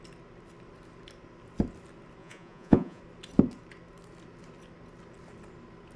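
A metal fork knocking and scraping in a bowl while eating: three dull knocks, the last two about half a second apart, with small clicks between.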